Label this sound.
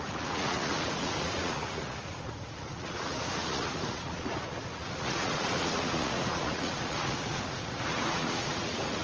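ocean waves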